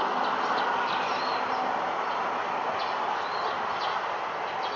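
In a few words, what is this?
ambient noise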